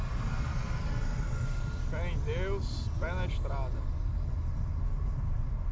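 Steady low rumble of a car driving at road speed, heard from inside the cabin. A voice speaks briefly about two seconds in.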